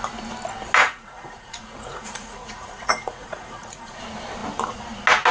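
Sharp clinks and knocks of drinking glasses and eating utensils against ceramic bowls and the table: one loud clink about half a second in, a lighter one near the middle, and a quick pair near the end, over a faint steady hum.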